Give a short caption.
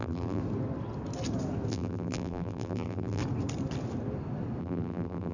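Steady low outdoor background noise with a few sharp clicks and taps.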